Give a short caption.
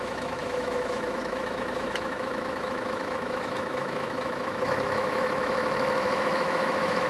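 Cabin sound of a 1994 Scania CN113CLL city bus under way, its diesel engine and drivetrain running with a steady whine.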